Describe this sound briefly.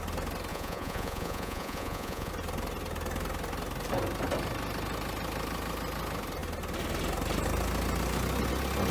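Lännen C110 backhoe loader's diesel engine running steadily while the backhoe arm works.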